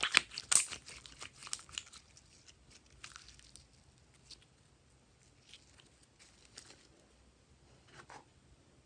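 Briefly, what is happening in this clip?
Hands squeezing and pulling glossy clear slime, giving sticky crackles, clicks and small pops.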